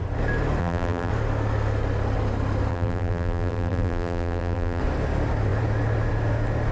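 Single-cylinder engine of a Dafra Next 250 motorcycle running steadily while riding in traffic, with road and wind noise over it.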